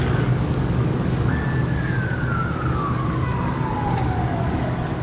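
Distant siren: a single tone starts about a second in, holds briefly, then glides steadily down in pitch for about three seconds, as if winding down. Under it runs a steady low city rumble.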